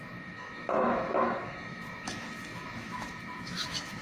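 Onion-and-gram-flour batter being mixed by hand in a bowl. Two loud, short squishing sounds come about a second in, then softer squishing and small clicks as the wet mixture is worked.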